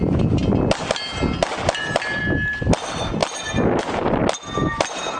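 A pistol fired in a quick string of about a dozen shots at steel targets, several hits answered by the clang and brief ring of the steel plates.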